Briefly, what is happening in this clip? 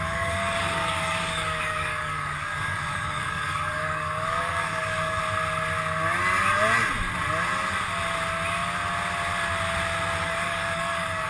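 2002 Arctic Cat ZR 800 snowmobile's two-stroke twin engine running under way.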